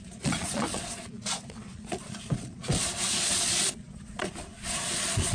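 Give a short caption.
A cooking utensil scraping and knocking against a pot or pan, many quick knocks in a row.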